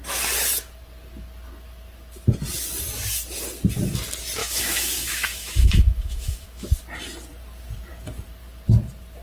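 Ink brush rubbing and sweeping across calligraphy paper in short strokes, with a few soft knocks as the brush or hand touches down. A faint steady hum sits underneath.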